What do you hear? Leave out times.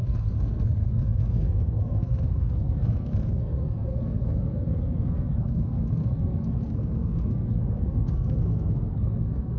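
Car driving along a road: a steady low rumble of engine and tyres.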